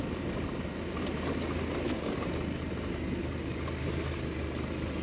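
KTM adventure motorcycle running steadily at cruising speed, its low engine drone under a rush of wind and riding noise.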